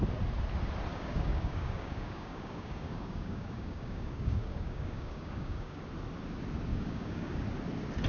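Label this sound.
wind noise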